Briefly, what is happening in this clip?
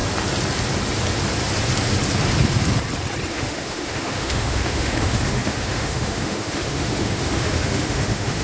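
Heavy rain pouring onto pavement and leaves, a dense, steady hiss.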